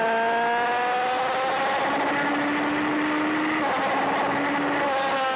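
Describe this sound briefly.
Onboard sound of a Honda CB900F racer's air-cooled inline-four engine under hard acceleration.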